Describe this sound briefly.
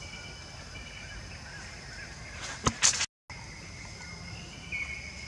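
Forest ambience.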